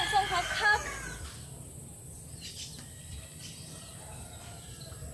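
A rooster crowing once, a single call of about two seconds with a sharp start, followed by faint outdoor background.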